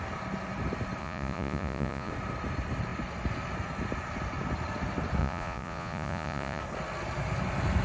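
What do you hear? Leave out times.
John Deere 6190R tractor's six-cylinder diesel engine running at a steady low speed as the tractor drives by, with a constant engine hum and a few brief surges in low rumble.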